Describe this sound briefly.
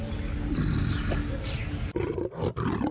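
Steady outdoor background noise with a low rumble.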